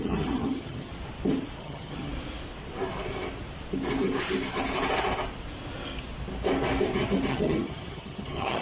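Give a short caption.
Pencil hatching on paper: faint, scratchy strokes in short runs, with brief pauses between them.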